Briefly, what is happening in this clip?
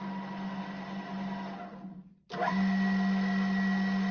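Wisent DCG-25 geared-head drill press switched on with a click; its three-phase motor and gearbox run up to a steady hum with gear whine. The sound cuts out briefly and starts again louder on the other motor speed.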